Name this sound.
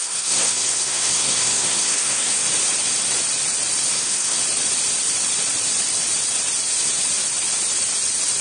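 pressure cooker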